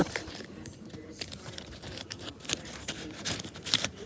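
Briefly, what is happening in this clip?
Hands handling a crinkly wrapped packet: rustling and crinkling, with scattered light clicks and taps.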